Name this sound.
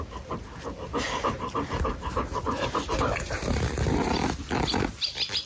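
dog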